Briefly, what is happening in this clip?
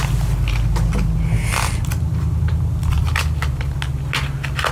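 A dull serrated knife cutting and prying at tackle packaging: irregular clicks and crackles of the package.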